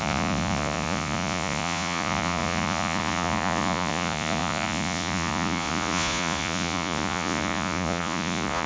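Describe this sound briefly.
AgustaWestland AW139 helicopter running on the ground, its twin turboshaft engines and turning main and tail rotors making a loud, steady noise.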